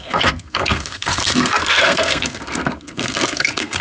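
Thin clear plastic bag crinkling and crackling irregularly as hands pull it open to unwrap a toy part.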